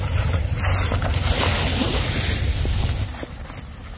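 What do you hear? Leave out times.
Wind rumbling on the microphone, with a crackling rustle of leafy plant stalks.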